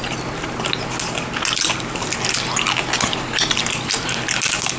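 Close-up mouth sounds of people eating ice cream bars on sticks: scattered wet clicks and smacks of biting and chewing, with light crunches of a chocolate coating, bunched about one and a half seconds in and again near the end, over a faint steady hum.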